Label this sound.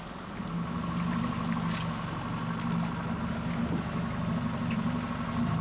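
boat motor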